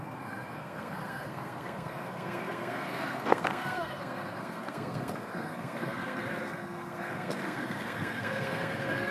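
Axial SCX6 1/6-scale RC rock crawler's electric motor and geared drivetrain whining as it crawls over rock, the pitch shifting with the throttle. A sharp knock about three seconds in is the loudest moment.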